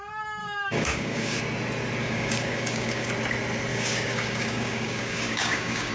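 A cat's single meow, rising then falling in pitch. Then, from about half a second in, an egg sizzling in a frying pan: a steady hiss with scattered crackles and a few sharp pops.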